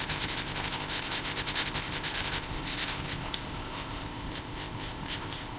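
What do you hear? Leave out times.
Black felt-tip marker scratching across a large paper drawing pad in short strokes.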